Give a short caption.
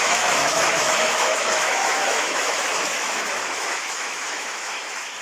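Audience applauding, fading out steadily until it stops.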